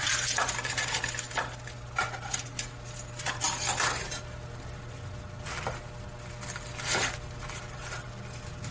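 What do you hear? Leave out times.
Metal kitchen tongs clicking and clattering against a bowl as fried breaded chicken cutlets are lifted out and set down on a wooden cutting board, with scattered sharp knocks and a few short scraping sounds.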